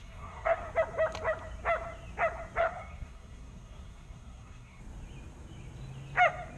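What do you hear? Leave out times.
Dog barking in short bursts of several quick barks.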